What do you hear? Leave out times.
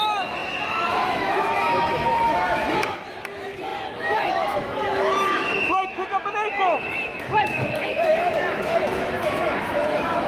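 Crowd of spectators shouting and calling out over one another, a continuous din of many voices in which no single speaker stands out.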